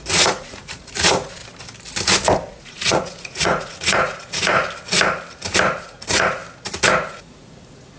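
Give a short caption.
Vegetable knife chopping on an end-grain wooden cutting board.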